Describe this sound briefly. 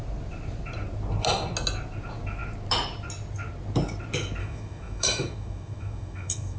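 Knife and fork clinking and scraping on a ceramic dinner plate at irregular intervals.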